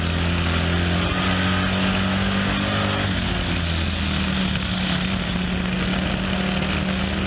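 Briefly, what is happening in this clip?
A short-track stock car's engine heard from a camera mounted on the car, running hard at racing speed.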